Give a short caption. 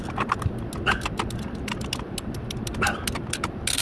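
Scattered light clicks and taps of 3D-printed plastic parts, a hobby servo and small screws being handled and fitted together.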